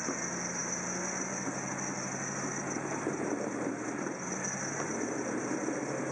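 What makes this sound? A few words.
truck engine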